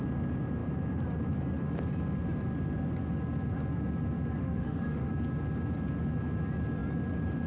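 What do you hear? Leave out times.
Airbus A320 cabin noise by the wing during the climb: a steady, loud roar of engines and airflow, with a few steady high engine whine tones over it.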